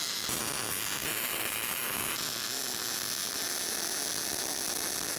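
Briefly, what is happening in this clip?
Electric arc welding a butt joint between two thick pieces of steel round bar clamped in a vise.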